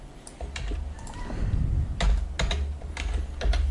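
A few separate keystrokes on a computer keyboard, spaced irregularly, over a low rumble.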